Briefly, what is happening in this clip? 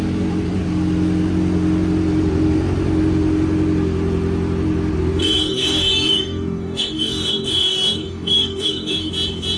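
Kawasaki Z1000R's inline-four engine idling steadily through an aftermarket titanium exhaust with a carbon-fibre muffler.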